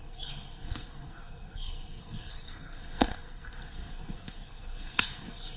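Wild songbirds singing short whistled phrases of stepped, sliding notes, with three sharp clicks, the loudest just past halfway through.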